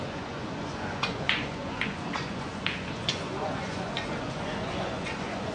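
Snooker shot being played: the cue tip strikes the cue ball and the balls click against each other. There is a quick series of sharp clicks between about a half and three seconds in, then a couple of fainter ones, over a low murmur of voices.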